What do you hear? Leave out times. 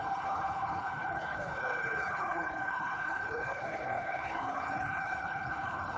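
Several fire truck sirens wailing at once, their rising and falling sweeps overlapping out of step, over a steady held siren tone. They are sounded together in a convoy as part of burial rites.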